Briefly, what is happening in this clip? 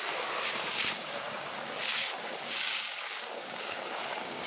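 Fire hose jet spraying water and splashing onto a house fire, a steady rushing hiss.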